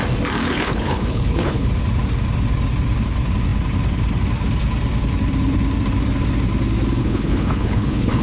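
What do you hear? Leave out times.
Yamaha XT1200Z Super Ténéré motorcycle running under way: a steady loud engine and road rumble, with the pitch gliding up and down as it speeds up and slows.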